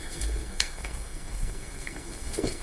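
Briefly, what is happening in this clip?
Small paintbrush dabbing and stroking wood stain onto a miniature wooden staircase: faint, irregular ticks and soft scratches.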